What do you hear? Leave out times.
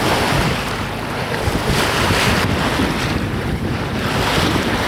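Wind buffeting the microphone over the wash of water along the hull of a sailing boat under way, swelling and easing in gusts.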